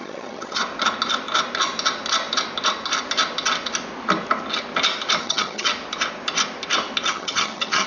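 A 3/8-inch steel nut spun by hand down a long threaded bolt, clicking and rattling on the threads in quick, irregular ticks, several a second.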